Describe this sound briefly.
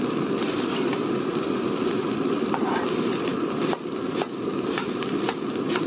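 Steel spatula scraping and clinking against a steel kadhai as fried rice is stirred.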